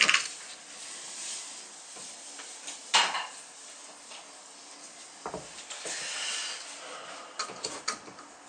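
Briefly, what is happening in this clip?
Scattered small clicks and knocks from handling a shower valve's trim.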